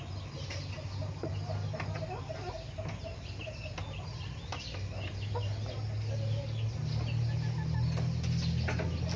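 A hen clucking faintly, over a low steady hum, with a few sharp clicks near the end.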